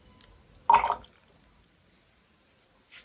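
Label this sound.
paintbrush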